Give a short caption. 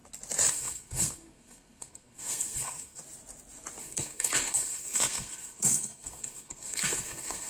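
A utility knife cutting the packing tape on a small cardboard box, and the box being handled and its flaps pulled open: many irregular clicks and short scrapes with cardboard rustling between them.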